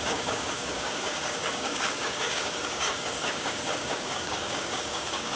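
Two-part quick-set epoxy being stirred on cardboard with a thin tool: faint, irregular scraping and ticking strokes over a low hiss.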